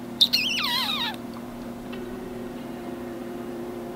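A brief, faint, high warbling tone that slides downward in pitch over about a second, starting about half a second in, over a faint steady low hum.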